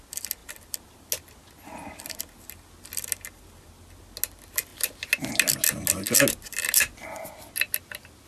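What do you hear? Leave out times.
Lock pick and tension wrench working inside a 5-pin Medeco cylinder: scattered small metallic clicks as the pins are lifted and turned.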